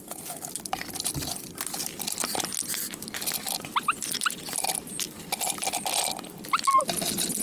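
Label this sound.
crab shells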